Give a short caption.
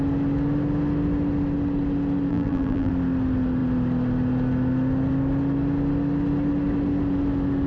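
Snowmobile engine running at a steady cruising speed, its pitch drifting slightly up and down as the engine speed changes.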